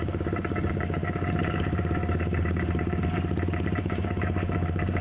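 A small motorcycle engine running steadily at low speed, heard from on board the moving bike, its rapid firing pulses even throughout.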